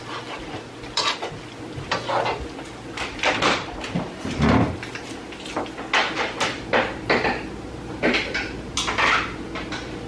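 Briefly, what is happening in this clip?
A spatula and chopsticks knocking and scraping against a wok as udon noodles in curry sauce are stirred.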